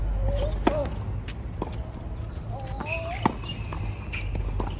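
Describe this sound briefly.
A tennis ball bouncing on a hard court: a few separate sharp bounces.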